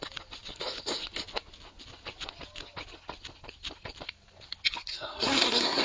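Close-miked wet eating sounds: chewing with many small smacking clicks, then a loud slurp of noodles lasting under a second, about five seconds in.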